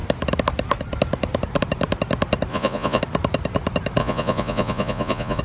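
Snare drum played with sticks in a fast, even stream of strokes, a snare rudiment exercise of Swiss Army triplets and flam-taps, with two louder accented hits about half a second in.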